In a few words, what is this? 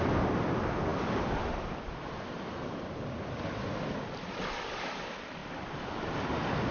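ocean waves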